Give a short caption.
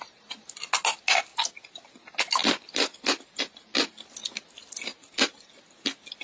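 Chunks of chalk being bitten and chewed.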